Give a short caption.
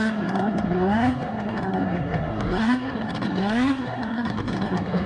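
Two-stroke snocross race snowmobile engine revving up and down over and over.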